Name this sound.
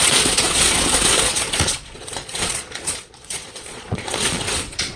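food wrapper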